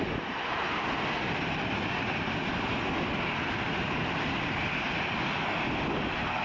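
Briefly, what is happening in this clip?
Jet airliner engines running, a loud, steady rushing noise with no rise or fall.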